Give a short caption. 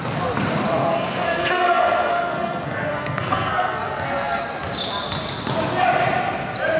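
Basketball game sounds in a large, echoing gym.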